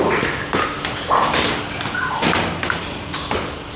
Audun-le-Tiche, France - The pit
At the bottom of the 90 meters mining pit. Some small drops are falling.